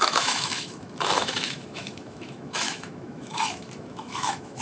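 Crunching bites into a crisp, flaky square croissant: a loud crunch as it is bitten, a second a second later, then several shorter crunches of chewing.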